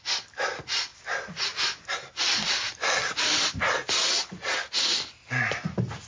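A man sniffing in many short, quick sniffs, smelling people at close range to find where a bad odour is coming from. Near the end there is a brief voiced grunt.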